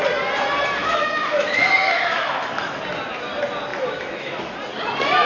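Several voices shouting and calling out in a large sports hall, with a few short, sharp taps among them.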